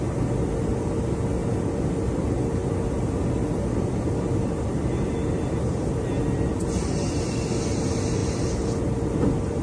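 Steady roar of engine and airflow noise inside an aerial refueling tanker's boom operator station, with a constant hum under it. A brief hiss rises over it about six and a half seconds in and lasts about two seconds.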